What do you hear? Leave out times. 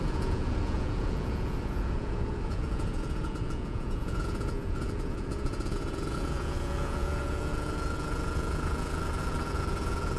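Kawasaki Ninja RR's 150 cc single-cylinder two-stroke engine pulling under way.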